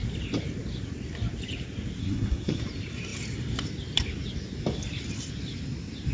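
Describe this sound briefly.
Outdoor rural ambience: a steady low rumble with scattered small clicks and knocks, and faint bird chirps.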